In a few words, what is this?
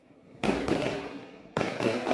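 fireworks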